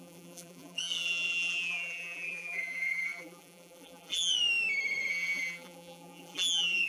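Black kite calling: three whistled calls, each starting high, sliding down and ending on a held, wavering note. The first is the longest; the second and third come more sharply and are the loudest.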